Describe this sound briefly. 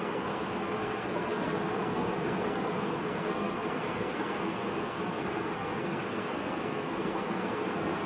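Steady hum and rush of room air conditioning.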